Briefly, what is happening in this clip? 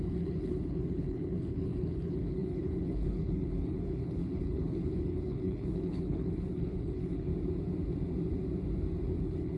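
Steady low rumble inside a jet airliner's cabin as it taxis, with a faint steady high whine over it.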